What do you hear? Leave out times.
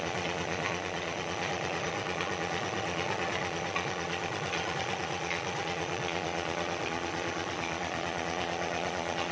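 Upkar 6-bolt heavy-duty oil expeller running steadily under load while pressing oilseed, a continuous machine drone with a fast, even pulsing rhythm.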